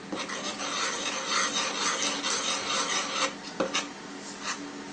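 A fork scraping and stirring flour in a mixing bowl, mixing it into the yeast starter for dough: a continuous rasping rub for about three seconds, then a couple of light taps.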